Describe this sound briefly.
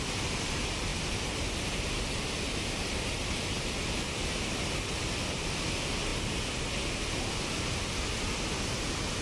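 Loud, steady rush of water pouring over a dam's overflow as a small monsoon waterfall.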